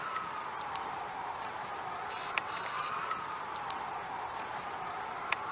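A siren wailing, its single tone slowly rising and falling in pitch about every two seconds, with faint scattered clicks and two short high buzzes about halfway through.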